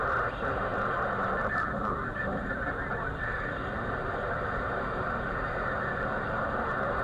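Dynamike radio receiving a crowded skip channel: steady loud static with garbled, overlapping distant signals. The reception is messy.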